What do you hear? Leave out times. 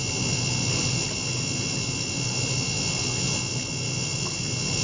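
Small DC motor pump running steadily, circulating water through tubing, with a low hum.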